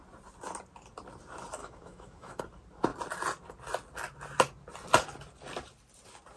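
A handmade paper treat box being worked open by hand: faint rustling and crinkling of paper and card with several sharp clicks and snaps, as a package that may have been glued shut is pried loose.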